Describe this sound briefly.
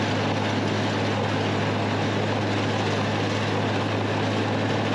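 New Holland 36 pull-behind forage chopper running off an International Harvester 856 tractor, chopping alfalfa and blowing it into the wagon, with a loud, steady deep hum under the machine noise.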